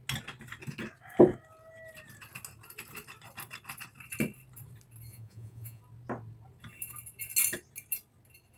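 Small metal chandelier parts and pliers being handled, giving scattered light clinks and clicks, with one sharper knock a little under one and a half seconds in.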